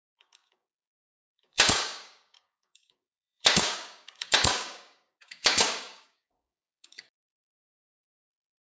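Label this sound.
impact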